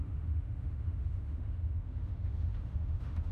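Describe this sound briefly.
Interior sound of a MAN 14.240 Alexander Dennis Enviro200 single-deck bus on the move: its six-cylinder diesel engine running with a steady low drone, mixed with road and body noise through the saloon.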